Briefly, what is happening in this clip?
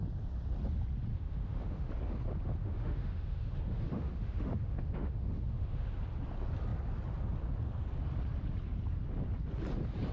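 Steady wind buffeting the microphone in a loud low rumble, with choppy water lapping and splashing against a kayak hull.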